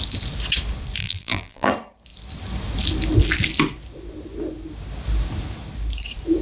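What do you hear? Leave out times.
Wooden chopsticks mixing sauce-coated Buldak fire noodles in a tray: bursts of wet clicks and slaps. A few sharp clinks open it.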